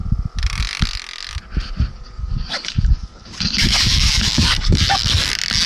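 Irregular knocks, clicks and rustling from handling a fishing rod and reel in a boat while a hooked musky is reeled in, with a steady hiss joining from about three and a half seconds in.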